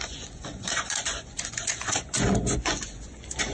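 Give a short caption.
Irregular clicks, taps and rustles of paper and tape handled by hand: tape pressed down to fix a sheet of tracing paper onto heavy cold-press watercolour paper.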